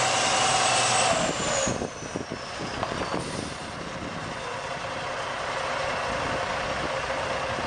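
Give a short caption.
Cummins ISX 14.9-litre straight-six diesel of a semi truck running.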